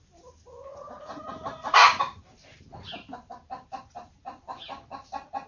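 Chickens clucking: a drawn-out call, a loud squawk about two seconds in, then a steady run of quick clucks, about five a second.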